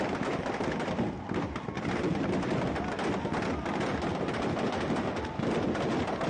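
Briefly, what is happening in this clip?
Firecrackers packed into a burning Ravana effigy going off in a loud, continuous barrage of rapid bangs and crackles.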